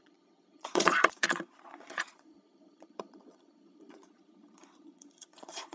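Handling noise from an eyeshadow palette: a brief scrape-like rustle about a second in, a shorter one just after two seconds, then faint clicks as fingernails work at a pressed shadow pan to pry it loose from its glued well.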